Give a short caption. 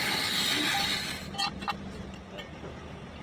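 Steel spanner and bar clinking against the nut and bolt of a jaw crusher's jaw plate.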